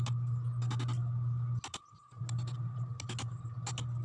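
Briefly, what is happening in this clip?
Mallet striking a wood chisel as it cuts a channel into a wooden buttstock.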